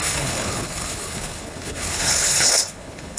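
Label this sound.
mini drill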